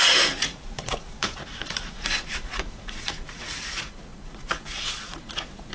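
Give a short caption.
Handling of a plastic CD jewel case and its paper booklet: paper rubbing and sliding.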